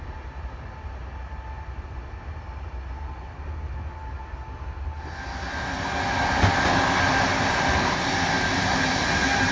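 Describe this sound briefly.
Running noise of an ÖBB Nightjet train heard from inside its cars: a steady low rumble.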